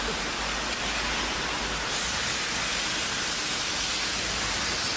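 A steady, loud hiss with most of its energy high up, even and unbroken, with no tone or rhythm in it: the running noise of a CNC cutting workshop.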